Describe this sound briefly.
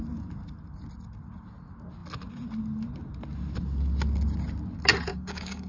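Crinkling and rustling of clear plastic stamp sheets being handled, as a clear stamp is peeled off its plastic backing.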